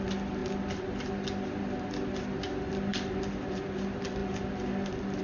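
A deck of oracle cards shuffled by hand: a run of quick, light card clicks and flicks, with one sharper snap a little past halfway, over a steady low drone.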